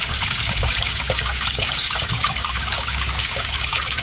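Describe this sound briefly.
Turtle-tank filter water trickling and splashing steadily into the tank, over a low steady hum.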